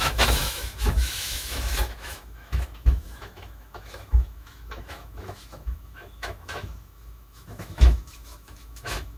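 A wooden shelf board scraping and knocking as it is pushed and shifted into place on metal shelf brackets: a long scrape over the first two seconds, then scattered knocks, the loudest about eight seconds in.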